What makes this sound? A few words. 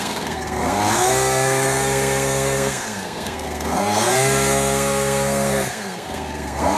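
brushcutter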